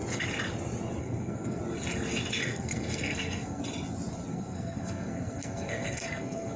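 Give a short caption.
Dry orchid roots and fibrous potting material rustling and crackling as they are pressed by hand onto a tree cutting, with a few sharp clicks scattered through.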